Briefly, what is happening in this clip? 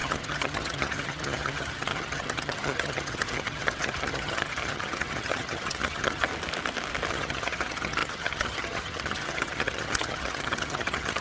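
Steady rain falling, with a dense patter of individual drops ticking on the fabric umbrella overhead. The level stays even throughout.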